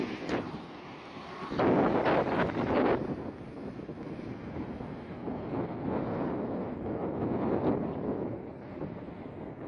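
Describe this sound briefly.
Wind blowing across the microphone in gusts, rising and falling in strength.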